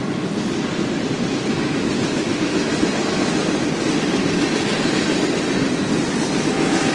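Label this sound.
powered parachute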